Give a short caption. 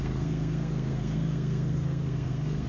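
Polaris RZR side-by-side's engine running at low speed while the machine crawls through a shallow creek, its tachometer near 2,850 rpm.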